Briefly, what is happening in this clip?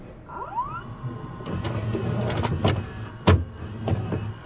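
A VHS cassette being inserted and loaded into a video cassette recorder: clicks, clunks and motor whirring.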